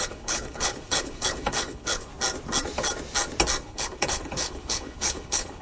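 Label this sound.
ratchet wrench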